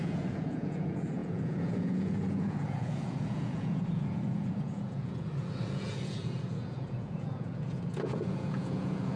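Car driving slowly, its steady engine and road noise heard from inside the cabin. A sharp click comes about eight seconds in, followed about a second later by a brief high squeak that rises in pitch.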